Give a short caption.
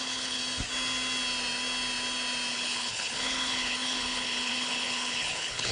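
A few knocks and light clicks.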